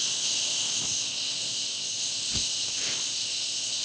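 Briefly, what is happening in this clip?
Steady high-pitched chorus of forest insects droning without a break.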